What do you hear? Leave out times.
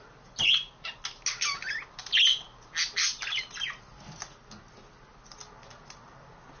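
Siberian chipmunk scrabbling in wood-shaving bedding.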